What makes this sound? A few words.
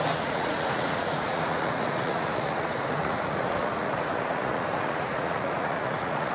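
stream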